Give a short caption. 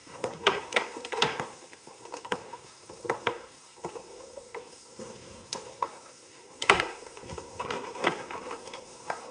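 Tabletop foosball in play: irregular clacks and knocks as the plastic player figures strike the ball and it hits the sides of the wooden box, with several sharp, loud hits among lighter taps.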